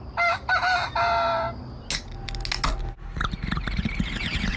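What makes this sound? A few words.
drill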